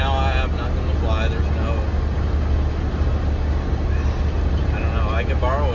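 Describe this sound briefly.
Steady low drone of a truck's engine inside the cab, under a man talking.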